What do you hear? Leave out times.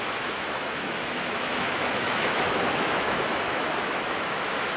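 Ocean surf washing in and breaking on the shore.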